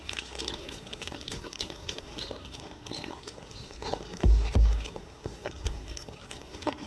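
A dog eating soupy food from a wooden bowl: a steady run of wet lapping, smacking and chewing clicks. Two heavy thumps come about four and a half seconds in.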